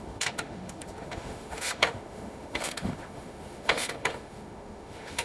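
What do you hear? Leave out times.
Irregular metallic clicks and clinks of hand tools and metal parts being handled on a mower deck's pulleys and belts, in scattered single and clustered knocks.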